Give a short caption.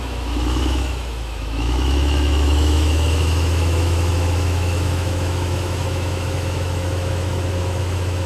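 Caterpillar D6R XL bulldozer's diesel engine running steadily under work.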